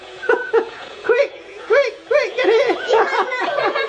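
High-pitched child's laughter: a run of short giggles that come closer together near the end.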